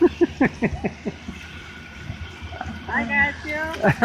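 A person laughing in a quick run of short bursts, then a few spoken words. There is only faint background noise in the pause between.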